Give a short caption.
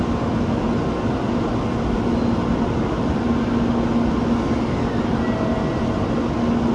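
Tokaido Shinkansen train standing at the platform, its onboard equipment running with a steady low hum under a constant wash of station noise.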